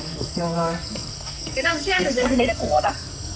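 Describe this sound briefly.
A steady chorus of insects, heard as a high pulsing buzz. Short, bending, voice-like calls come over it a few times and stand out louder.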